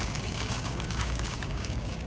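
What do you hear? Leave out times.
Plastic packaging crinkling and rustling as it is handled: a plastic mailer bag and the clear wrap around a flat-packed cardboard VR viewer kit.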